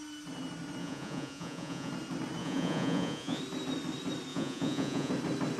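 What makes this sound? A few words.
drill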